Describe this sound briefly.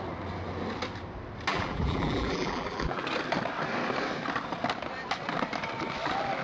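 Skateboard wheels rolling on concrete, with repeated sharp clacks and knocks of the board against the ground.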